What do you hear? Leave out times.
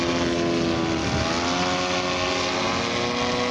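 Propeller-driven radio-controlled model aeroplane engine droning in flight, more than one engine note at once.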